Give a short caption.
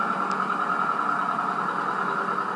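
Farm tractor engines running as tractors drive past on a road, heard as a recording played through a television's speaker.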